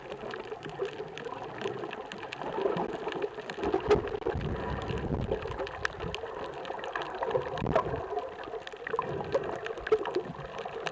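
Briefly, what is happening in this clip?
Underwater recording of a scuba diver's exhaled bubbles rushing and gurgling past the camera.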